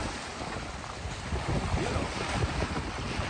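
Strong wind buffeting the microphone in uneven gusts, over the wash of sea waves breaking on rocks.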